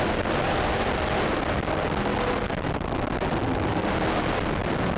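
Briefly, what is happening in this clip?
IMCA dirt modified's V8 engine heard from inside the car, very loud and steady, with the revs rising and falling as the throttle is worked on the track.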